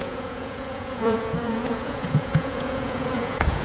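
Honey bees buzzing around an open hive and a newly installed package: a steady hum, swelling and wavering about a second in as a bee passes close. A short low thump sounds near the end.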